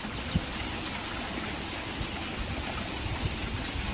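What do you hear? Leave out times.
Steady outdoor wind noise: a low, uneven rumble of wind on the microphone with an even hiss above it.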